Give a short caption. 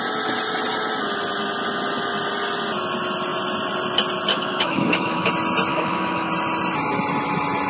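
Brake lathe turning a brake disc.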